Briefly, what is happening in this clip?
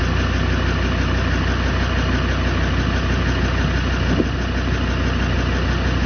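Land Rover Discovery 2 engine idling steadily, heard from inside the cab, running normally after its ECU has been relocated and rewired.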